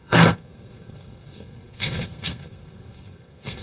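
A few faint, brief rustling scrapes: one shortly after the start, two more about one and a half seconds in, and a slight one near the end.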